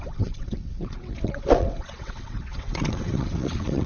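Shallow muddy water splashing and sloshing as hands grab at fish in it, in irregular splashes, with the loudest, sharpest sound a little before halfway.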